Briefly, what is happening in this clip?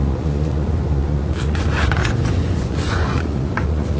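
Steady low hum of a car interior, with a few brief scratching and rustling sounds and a small click as an Akita puppy shifts its paws on the leather centre console and brushes against the driver.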